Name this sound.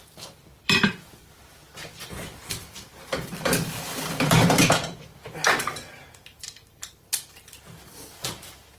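hand tools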